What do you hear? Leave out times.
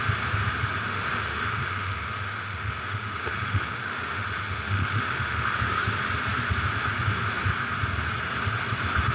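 Adventure motorcycle ridden along a sandy dirt track: the engine running steadily, muffled, under wind rumble and constant small jolts from the rough ground.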